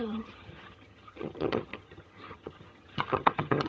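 Thin plastic container being handled and wiped with a disinfecting wipe. It gives a quick cluster of plastic crackles and clicks near the end.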